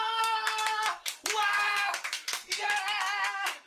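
A man shouting three long, drawn-out "yaaa!" cries in a high voice while clapping his hands quickly and repeatedly.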